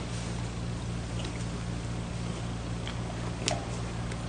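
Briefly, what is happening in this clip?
A person chewing a mouthful of food, faint and wet.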